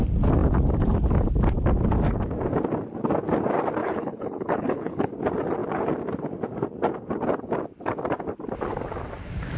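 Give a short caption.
Gusty wind rushing over the microphone, rising and falling, with its level changing abruptly several times.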